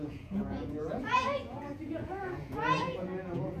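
Children shouting short, high-pitched 'hey!' kiai several times as they strike while sparring.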